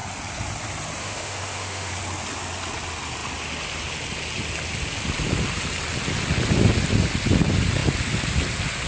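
Park fountain splashing steadily. About halfway through, low gusty rumbles of wind on the microphone join it.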